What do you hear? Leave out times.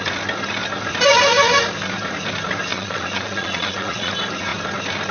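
A lathe turns a cast-iron rotavator housing while a boring bar cuts inside its bore, enlarging it for a sleeve. The machine runs steadily with a low hum.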